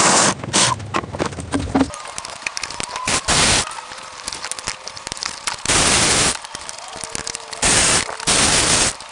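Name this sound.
cordless ratchet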